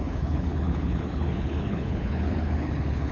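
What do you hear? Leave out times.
City street traffic at an intersection.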